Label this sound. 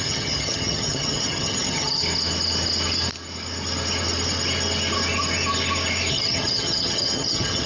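insects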